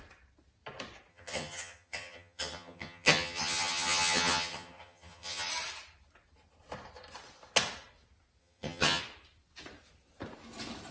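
Cordless drill/driver backing out dash panel screws in short runs. The longest run starts about three seconds in and lasts a second and a half, a shorter one follows about two seconds later, and there are scattered clicks and rattles of the tool and panel between them.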